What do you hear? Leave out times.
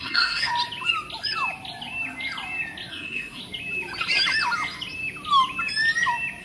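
Wild birds calling in the treetops: many short chirps and whistled notes.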